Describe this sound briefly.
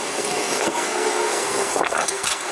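Clinks and knocks of metal parts being fitted while a cement mixer is assembled.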